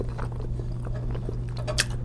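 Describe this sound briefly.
Close-miked biting and chewing of a bagel sandwich with lox and cream cheese.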